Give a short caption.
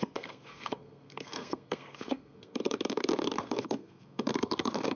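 Long fingernails tapping and scratching fast and hard on a windowsill right at the microphone.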